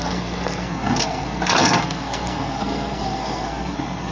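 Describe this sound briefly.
Doosan DX140W wheeled excavator's diesel engine running steadily under load while the bucket digs and scrapes soil, with several sharp knocks.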